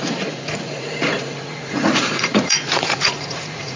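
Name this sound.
light bulbs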